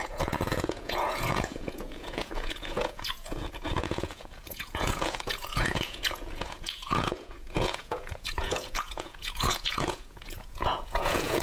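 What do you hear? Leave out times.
Close-miked eating sounds: repeated crunchy bites and chewing of strawberries encased in translucent pink coating, in an irregular run of short crunches.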